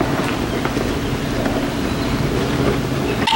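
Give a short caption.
A cardboard collector box being handled and opened by hand.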